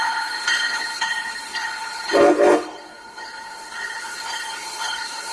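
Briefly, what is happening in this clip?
White Pass & Yukon Route narrow-gauge steam locomotive No. 73 hissing steam.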